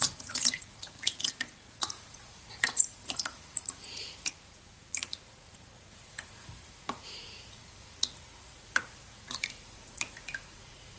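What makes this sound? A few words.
dripping water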